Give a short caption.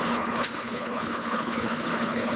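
Peterbilt semi truck's diesel engine idling steadily.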